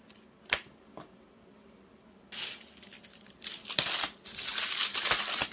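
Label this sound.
plastic wrapping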